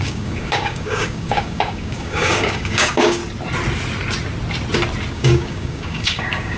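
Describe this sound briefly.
Close-miked eating of saucy instant noodles.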